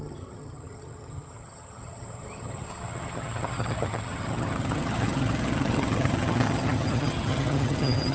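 Engine of a side-by-side utility vehicle growing louder from about two and a half seconds in, then running steadily with a low, fast-pulsing drone as it comes close.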